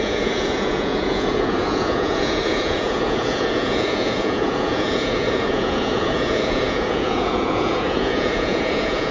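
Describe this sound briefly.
Electric arc welding on the steel crankcase of an EMD diesel locomotive engine during a crankcase repair: a steady hissing noise that runs on without a break.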